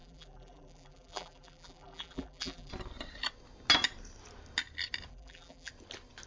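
Close-up eating sounds: chewing and biting on fried chicken feet and instant noodles, with chopsticks and a fork clicking against ceramic plates. A sharp click about four seconds in is the loudest.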